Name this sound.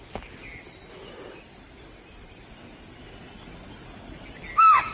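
deer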